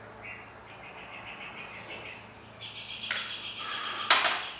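Birds chirping in short, repeated high trills over a steady low hum. Near the end come two sharp knocks, the second the louder, as something is set down on the plastic kayak.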